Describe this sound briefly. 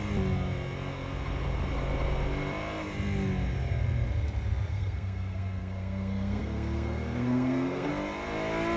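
Porsche 718 Cayman GT4 Clubsport's 3.8-litre flat-six heard from inside the cockpit under hard acceleration.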